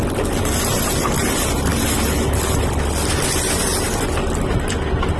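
A person chewing food with their mouth closed, over a steady background hum and hiss.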